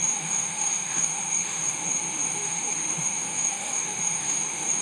Wauchula, FL, USA - Ibis Evening
Place- Wauchula Florida, Ibis House
Audio recording of soundscape. Soundscape dominated by amphibian voices.
Distant Animal Howl
Situation- Attempt to observe night launch of Space Shuttle ~ 90 miles distance inland SE from launch site on Atlantic coast of Florida.
No moonlight, very dark evening. Clear sky.